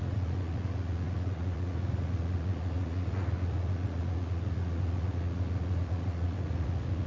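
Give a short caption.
Steady low background hum with no speech, unchanging throughout.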